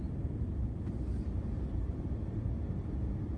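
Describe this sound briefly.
Steady low rumble of an Airbus A320's engines and rushing airflow, heard inside the cabin during the descent on final approach.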